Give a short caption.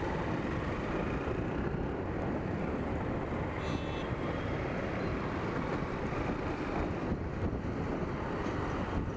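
Riding a Honda motorcycle in traffic: steady rush of wind over the microphone mixed with the bike's engine and surrounding road traffic, getting a little louder as the bike pulls away from a junction.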